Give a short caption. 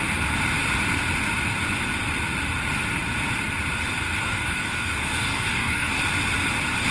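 Steady rush of wind over a camera microphone in paraglider flight.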